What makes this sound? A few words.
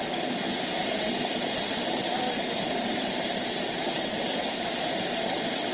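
waterfall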